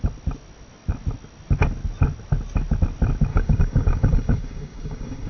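Metal engine parts being handled on and against a motorcycle crankcase half: a run of irregular clicks and knocks, with a sharp knock about one and a half seconds in and a quick rattle of taps in the second half.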